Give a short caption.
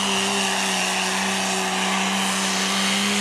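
Turbocharged diesel four-wheel-drive pickup at full throttle pulling a weight-transfer sled.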